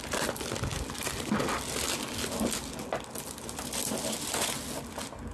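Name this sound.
plastic wrap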